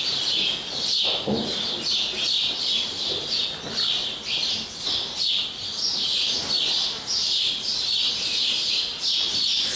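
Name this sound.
birds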